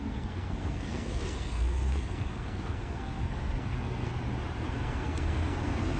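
Outdoor vehicle noise: a steady low rumble that grows gradually louder toward the end, as a vehicle approaches.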